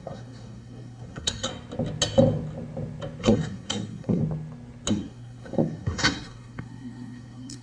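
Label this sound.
set screw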